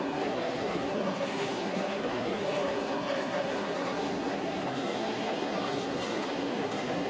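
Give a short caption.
Double-stack intermodal freight train's container well cars rolling past on a curve: a steady rumble and clatter of wheels on rail.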